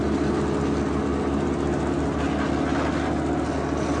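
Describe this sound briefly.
Miniature belt-driven chaff cutter running steadily on its small electric motor.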